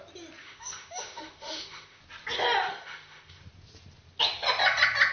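A young boy laughing hysterically in several bursts, the longest and loudest starting about four seconds in.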